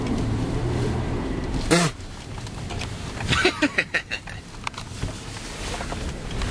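A Chevy S10 pickup's engine running steadily under load through deep snow, heard from inside the cab. A little over one and a half seconds in, there is a sudden loud whump as the truck plows into a drift and snow sprays over the windshield, and the engine note drops away after it. A short run of laughter follows about a second and a half later.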